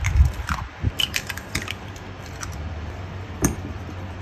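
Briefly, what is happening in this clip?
Kitchen handling sounds: scattered clicks, taps and knocks with rubbing, over a steady low hum.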